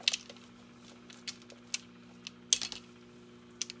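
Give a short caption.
Pampered Chef Scoop Loop, a wire-loop scraper, scraping the inside of a small pumpkin: irregular short scrapes and clicks, over a steady low hum.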